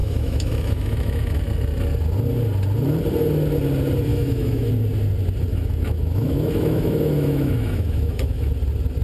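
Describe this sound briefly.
Off-road sand vehicle engine idling low and steady.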